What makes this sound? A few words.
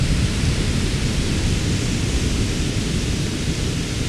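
wind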